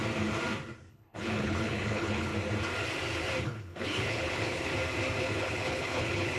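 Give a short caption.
Countertop blender puréeing onions.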